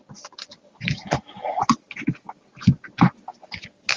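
Topps Chrome baseball cards being handled and shuffled in hand: a scatter of soft, irregular clicks and brief scrapes of card stock.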